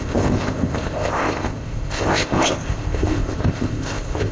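A laptop being handled and stuffed into a soft fabric bag: an irregular run of short rustles, scrapes and light knocks.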